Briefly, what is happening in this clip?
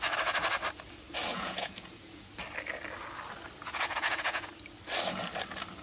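Water splashing and sloshing in a plastic basin as a plastic tea strainer is dragged through cloves soaking in it, in irregular short bursts.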